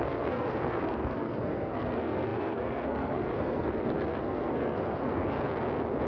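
Steady, loud rushing noise of wind buffeting the microphone while the camera moves along, with no breaks or distinct knocks.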